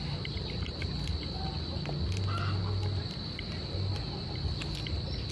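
Fingers cracking and peeling the shell off a cooked river prawn, with scattered small clicks and cracks, over a steady high-pitched buzz.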